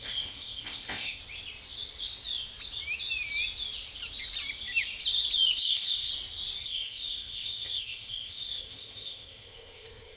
Soundscapes > Nature
birds dawn chorus Tsitsikamma South Africa
Early morning birdsong (around 5:00) at the Keurbos campsite in the Tsitsikamma wilderness in South Africa. I just put this outside my hut and left it unattended - as a result you can hear a lot of curious birds coming close to the recorder to check it out, making for some cool wing-flapping sounds. Recorded with Clippy EM272s on 19 January 2025.